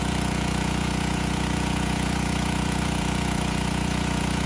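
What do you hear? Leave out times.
Engine-driven water pump running steadily as it pumps water out of the pool, with two abrupt shifts in its tone.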